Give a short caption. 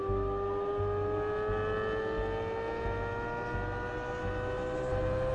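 2023 Corvette Z06's 5.5-litre LT6 flat-plane-crank V8 under full load.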